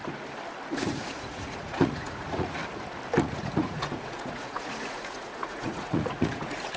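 Small lake waves lapping at a rocky shore: a steady wash broken by scattered light splashes and knocks.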